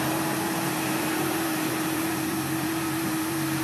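Steady mechanical hum on one pitch over an even background hiss.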